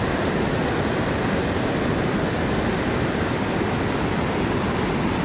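River rapids rushing over rock ledges: a steady white-water roar with no breaks.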